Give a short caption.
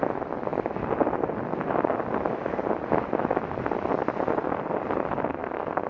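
Wind buffeting the microphone of a bicycle-mounted camera while riding: a steady rush with a fast, constant flutter.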